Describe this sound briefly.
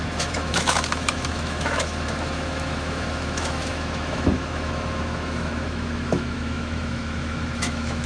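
Tractor-driven hydraulic log splitter at work: a steady low engine hum, with the loud crack and splintering of logs being split about half a dozen times.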